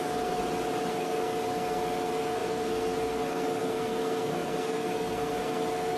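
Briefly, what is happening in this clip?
Ice plant machinery running: a loud, steady mechanical hum with two held tones over a broad whirring noise.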